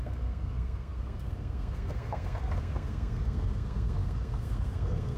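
Car driving on a gravel road, heard from inside the cabin: a steady low rumble of tyres and road noise, with a few light ticks.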